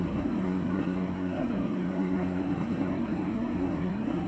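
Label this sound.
machine hum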